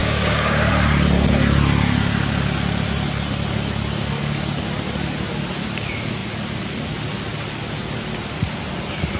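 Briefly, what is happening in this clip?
A motor vehicle passes by.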